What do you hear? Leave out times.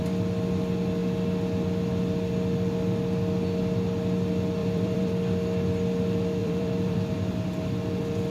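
Inside the cabin of an Embraer E-175, its GE CF34 turbofan engines idling with the air-conditioning running: a steady drone with several held tones.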